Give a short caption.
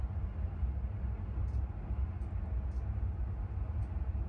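Rescue helicopter hovering over a ship, heard as a steady low rumble with a constant hum.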